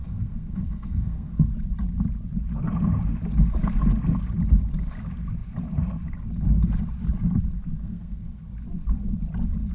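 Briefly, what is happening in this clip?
Wind buffeting the microphone of a sail-rigged outrigger kayak under way on choppy sea, with water splashing and slapping around the hulls.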